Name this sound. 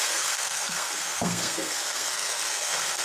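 frying food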